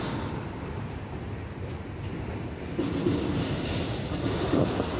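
Freight train of autorack and box cars rolling past: a steady rumble of steel wheels on the rails, with a sharp clank about four and a half seconds in.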